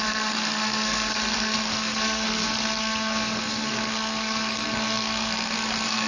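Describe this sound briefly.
Steady machine hum: a constant low tone with fainter steady tones above it, broken by a few faint clicks.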